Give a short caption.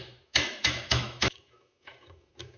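Hammer blows on a steel punch, driving a part held in a bench vise on a cast-iron scale mechanism.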